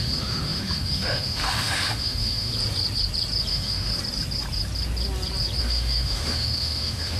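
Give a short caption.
A steady, high-pitched, fast-pulsing insect trill runs throughout.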